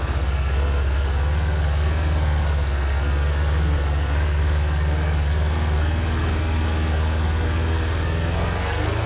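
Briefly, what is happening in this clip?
Honda CB750's air-cooled inline-four engine idling steadily while warming up after a cold start.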